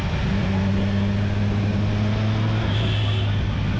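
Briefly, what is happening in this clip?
Motorcycle engine running steadily at cruising speed with a constant low hum, over wind and road noise.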